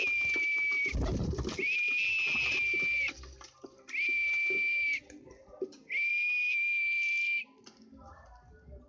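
Four long whistled notes, each held on the same steady high pitch, with short gaps between them. A low thump comes between the first two.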